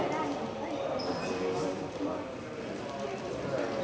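Indistinct voices echoing in a sports hall, with a basketball bouncing on the wooden court.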